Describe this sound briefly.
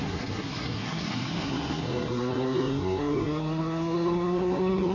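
Aprilia RS 660's parallel-twin engine heard on board, under a steady rush of wind noise at speed.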